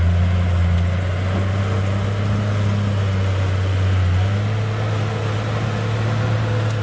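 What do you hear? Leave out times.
1993 Komatsu D37E crawler dozer's diesel engine running steadily while it pushes dirt and gravel with its blade.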